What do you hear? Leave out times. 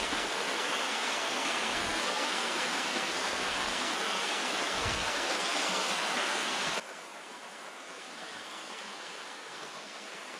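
Small rocky creek rushing and splashing over stones in shallow riffles, a steady hiss of running water.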